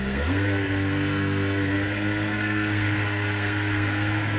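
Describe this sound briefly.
Yamaha Wave Venture 1100's three-cylinder two-stroke engine running under way, its revs rising and falling several times in quick succession in the first part.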